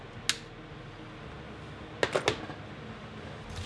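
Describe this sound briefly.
Small hard objects handled on a workbench: irregular sharp clicks and knocks as things are picked up and set down.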